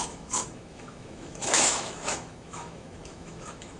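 Eating noises: a handful of short crunching and smacking sounds from chewing nachos and chips. The loudest is a longer crunch a little under two seconds in, followed by smaller ones.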